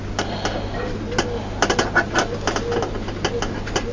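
Light irregular clicks and ticks of a wire cooking rack being handled as bacon rashers are hung over its bars, over a steady low hum. A faint, short low note keeps repeating in the background.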